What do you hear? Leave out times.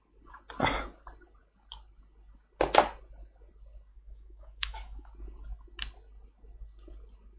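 Irregular small clicks, taps and short scrapes of a tool working at a glued-in lithium battery inside a tablet to pry it loose.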